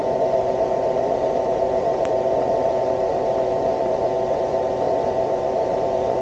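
Magni gyroplane's engine and pusher propeller running steadily under power in flight, a constant drone. A brief click comes about two seconds in.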